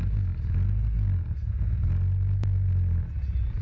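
ATV engine revving under throttle as the quad wheelies up and over onto its rear end, a heavy low rumble that drops away about three seconds in. A single sharp click comes about two and a half seconds in.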